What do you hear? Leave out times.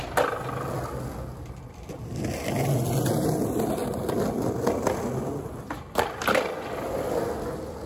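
Skateboard on concrete.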